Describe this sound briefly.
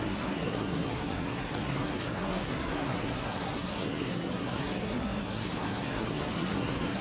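Kawasaki Z750 motorcycle under way, its engine running steadily under heavy wind rush on the microphone.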